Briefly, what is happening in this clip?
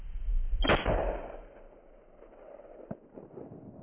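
Shots from a .45-70 lever-action rifle, a Cimarron Model 71.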